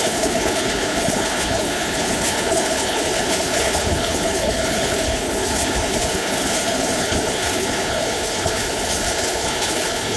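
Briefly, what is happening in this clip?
A jet turbine running steadily: a constant whine on two fixed pitches over a loud rushing noise, with a fluttering low rumble underneath.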